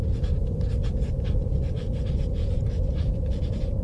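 Pen scratching on paper in quick, irregular strokes, faint over a steady low hum.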